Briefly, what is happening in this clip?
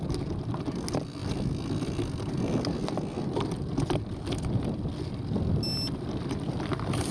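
Mountain bike riding over a stony dirt trail: steady knobby-tyre rumble and rattling of the bike, with many small clicks and knocks from stones and the frame, under wind buffeting the microphone.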